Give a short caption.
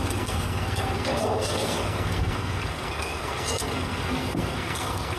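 Food being moved about on a hot grill: scattered light clicks and clinks of utensils on the grate over a steady low hum.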